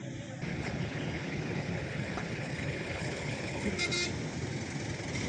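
Busy street traffic noise of jeepney, motorcycle and truck engines, with a short vehicle horn toot near the end.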